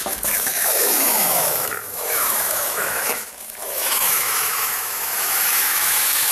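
Protective plastic film being peeled off a door's glass panel, a ripping, crackling scrape in three long pulls with short breaks about two and three and a half seconds in.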